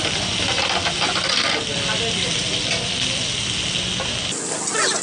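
Fish pieces sizzling in hot oil on a large flat griddle, with metal tongs scraping and clacking on the pan about a second in. The sizzle cuts off suddenly near the end.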